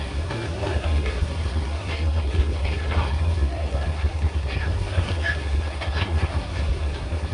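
Old locomotive-hauled tourist train running along the track, heard from an open carriage: a steady low rumble with scattered clicks from the wheels on the rails and a few brief squeaks about four and a half seconds in.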